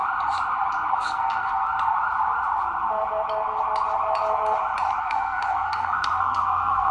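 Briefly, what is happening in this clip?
Knife shaving and chipping a block of ice, giving a string of short sharp clicks. Under it runs a loud, steady mid-pitched whine-like drone.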